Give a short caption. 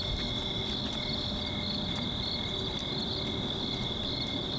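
Crickets trilling steadily: a continuous high tone with a fainter, lower one beneath it, pulsing slightly and evenly.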